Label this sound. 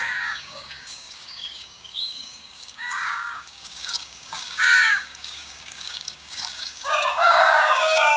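rooster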